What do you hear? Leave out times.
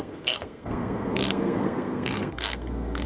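Hand tool tightening the fly screen's mounting bolts.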